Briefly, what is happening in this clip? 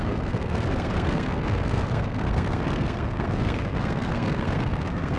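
Loud, steady wind noise on the microphone of a motorcycle at highway speed, over the running of a 1992 Kawasaki Zephyr 550's air-cooled inline-four engine.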